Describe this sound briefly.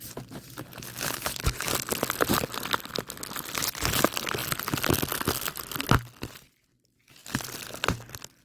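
Plastic bubble mailer crinkling and rustling as it is handled and opened, a dense run of small crackles.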